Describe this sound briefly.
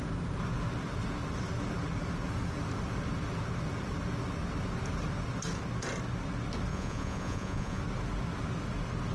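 Amana gas furnace firing.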